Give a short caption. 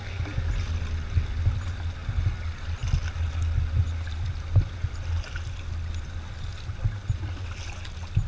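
Kayak paddling: a double-bladed paddle dipping and splashing in the water in irregular strokes, over a steady low rumble.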